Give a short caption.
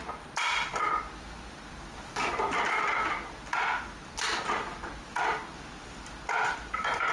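Hands and forearms striking the wooden arms and trunk of a Wing Chun wooden dummy: sharp wooden knocks and clacks, some single and some in quick runs of several, at an uneven pace.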